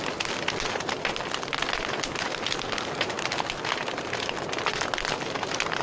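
Burning book pages crackling, with frequent irregular sharp pops and ticks over a faint steady hiss.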